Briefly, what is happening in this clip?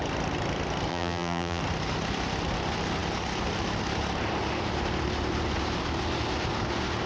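Racing kart engine running hard, its note rising and falling as the throttle opens and closes, over a steady rushing noise.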